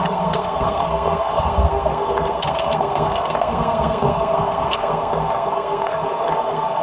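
A few scattered light clicks and taps of a screwdriver and fingers working a screw on the Amstrad CPC464's metal cassette deck mechanism, over a steady faint hum.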